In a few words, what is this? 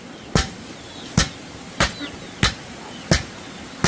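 tool strikes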